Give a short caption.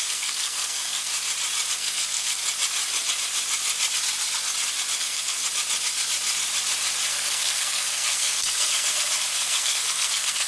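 The inflatable lifeboat's outboard engine running steadily at low speed.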